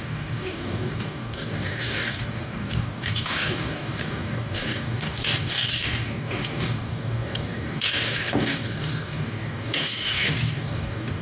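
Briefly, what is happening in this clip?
A metal utensil scraping and clinking against a stainless steel tray in many short, irregular strokes as cubes of set mango jelly are cut loose and lifted out.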